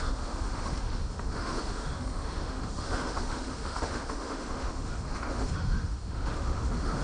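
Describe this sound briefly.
Calibre Triple B full-suspension mountain bike descending dry dirt singletrack at speed: tyre roar on the dirt, chain and frame rattle, with wind buffeting the camera microphone.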